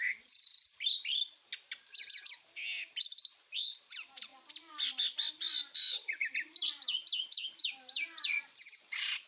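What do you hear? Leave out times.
Asian pied starling (jalak suren) singing continuously: a fast, varied run of chirps, whistles and rising and falling notes with only brief pauses.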